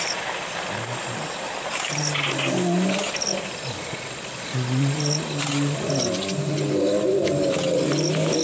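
African lions growling in an uneven, wavering rumble. It begins a few seconds in and grows louder toward the end.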